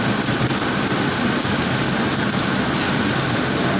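Typing on a laptop keyboard: irregular key clicks, over a steady low room hum.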